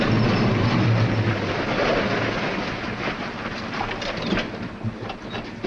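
A car running and rolling to a halt: steady engine and road noise that fades gradually, with a few light clicks near the end.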